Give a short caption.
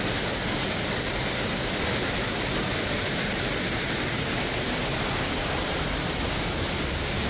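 Steady rushing of a nearby waterfall, an even unbroken noise.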